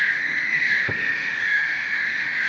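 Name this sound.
fireworks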